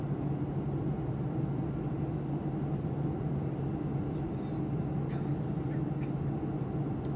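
Steady cabin drone of a commercial passenger airliner in flight: engine and airflow noise with a constant low hum. A couple of faint clicks sound a little past the middle.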